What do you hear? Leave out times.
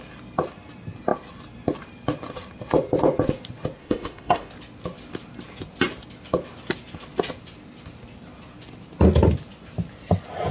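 Batter being scraped out of a metal mixing bowl into a glass loaf pan.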